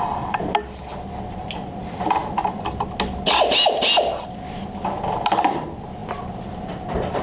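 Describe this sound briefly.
G0704 CNC milling machine.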